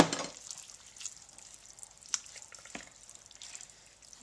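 Water poured into a soup pot of chopped vegetables and broth to top it up: a loud splash at the start that fades within about a second to light drips, with a few small clicks later on.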